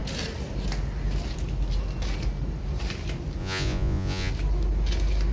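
Footsteps scuffing on a concrete path at an uneven walking pace, over a steady low rumble.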